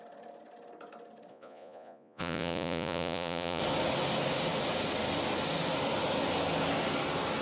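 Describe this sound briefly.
Abrasive cloth rubbed back and forth along a steel knife blade clamped in a vise, quiet and rhythmic.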